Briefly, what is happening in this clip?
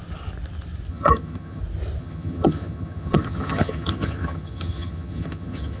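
Hollow knocks of bamboo tubes striking each other and a plastic basin as they are handled and set down.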